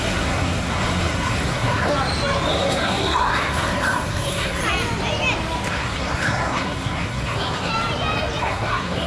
忠義廟, Luzhou Dist., New Taipei City - Children and birds singing
In the square in front of the temple, Children and birds singing
Rode NT4+Zoom H4n
New Taipei City, Taiwan